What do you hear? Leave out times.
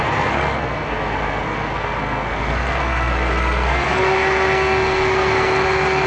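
Quadcopter drone's motors and propellers whining steadily, with several tones at once.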